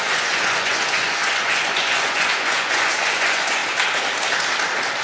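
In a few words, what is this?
audience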